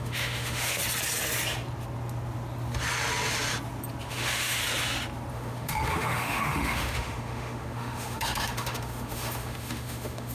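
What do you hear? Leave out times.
Bread knife, baking trays and wooden cutting board being handled.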